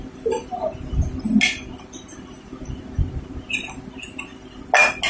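A spoon clinking against a small steel bowl a few times, with two sharper clinks close together near the end.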